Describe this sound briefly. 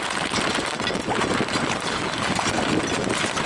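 Choppy lake water splashing and slapping against a small boat's hull, with irregular sharp knocks and a steady rush of water.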